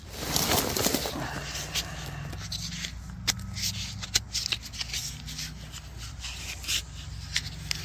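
Flat plastic drip tape handled close up: rustling and crinkling with many short sharp clicks as hands fold and work the end of the line, loudest in a rustle about a second in.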